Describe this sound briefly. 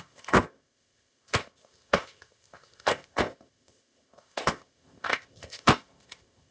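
Perforated cardboard doors of an advent calendar box being pressed in and torn open.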